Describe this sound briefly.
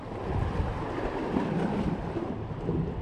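Wind buffeting the microphone together with surf washing against the jetty rocks.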